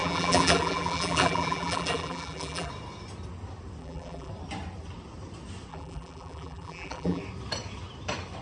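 Metal lathe cutting a cast-iron tractor rear axle housing: a steady machining whine with rapid rattling and clinking that stops about three seconds in. After that come quieter workshop surroundings with a few scattered metal clanks.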